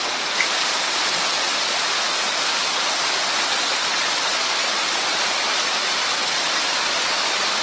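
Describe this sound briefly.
A pondless waterfall with water spilling steadily over stone ledges and running through a shallow rocky stream bed.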